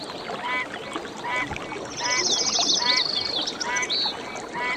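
Tropical forest wildlife: one animal call repeated about once a second, each call a quick series of notes stepping down in pitch, over a steady noisy background. A high, rapid trill comes in about two seconds in and lasts about a second.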